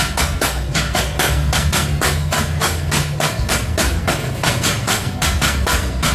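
A cook's utensil knocking repeatedly at an even, quick pace of about three to four strikes a second, in food preparation at a street-food stall, over a low steady hum.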